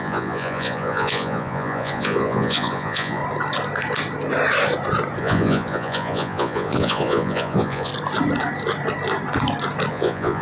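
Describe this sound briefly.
A person chewing mouthfuls of fish biryani eaten by hand, with a dense run of small mouth clicks.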